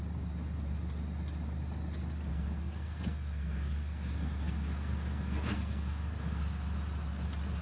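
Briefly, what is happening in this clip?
Heavy diesel engine of earthmoving machinery running steadily.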